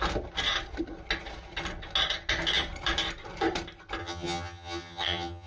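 Irregular small clicks, taps and rattles of plumbing fittings being handled as a flexible tap hose is fitted by hand.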